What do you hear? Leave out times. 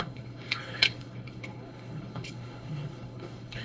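Light, scattered clicks and taps of hands handling an opened plastic weather-display housing and its circuit board, a few irregular knocks over a steady low electrical hum.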